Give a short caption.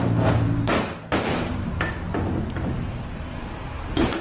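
Metal knocks and scrapes of a 62TE transmission's input shaft being worked down into its input drum, which stands on a steel bench.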